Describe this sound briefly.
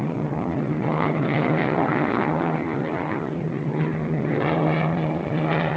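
Lockheed XH-51A compound helicopter, rotor and auxiliary jet engine, flying low past and climbing: a continuous rushing aircraft noise that swells and fades as it passes.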